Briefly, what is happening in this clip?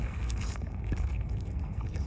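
Raccoon dogs (tanuki) chewing and crunching dry food pellets off the ground: a run of small crisp clicks.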